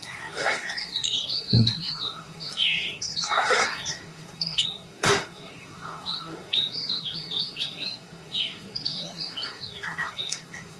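Small birds chirping in many short, high calls. There is a dull thump about one and a half seconds in and a sharp click near the middle.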